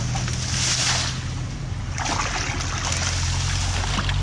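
Water sloshing and splashing in surges over a steady low rumble.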